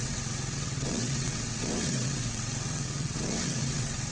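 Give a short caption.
KTM Duke 390's single-cylinder engine idling with short throttle blips at uneven intervals, run with the radiator cap off to purge air bubbles from the freshly refilled cooling system.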